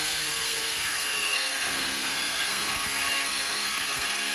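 Angle grinder with a cut-off wheel cutting 3/16-inch steel plate: a steady high grinding whine, its pitch dropping about two seconds in.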